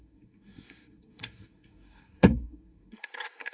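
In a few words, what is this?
utility knife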